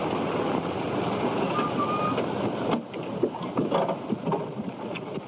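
Early-1930s touring car running along a road: a dense, steady motor and road noise, thickened by the hiss of a worn film soundtrack. It cuts off sharply about halfway through, and a few knocks follow as the car stands and its passengers climb out.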